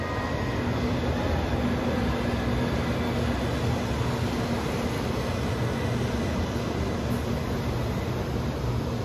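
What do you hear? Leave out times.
Type 923 'Doctor Yellow' Shinkansen inspection train running into the station platform past the listener: a steady rumble of wheels on rail with a low, even hum underneath.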